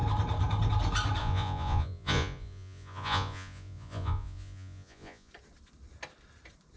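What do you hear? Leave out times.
Hand tools working on a tractor's lift-arm stabilizer: scattered metal clinks and knocks, and a socket ratchet tightening its bolts. A low hum comes and goes beneath them.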